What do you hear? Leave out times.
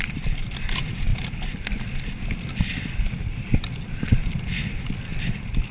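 Mountain bike rolling fast over a rough dirt trail: a steady rumble of tyres and wind buffeting the microphone, broken by frequent sharp clatters and knocks as the bike jolts over bumps.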